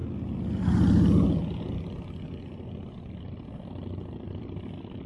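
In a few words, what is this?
motorcycle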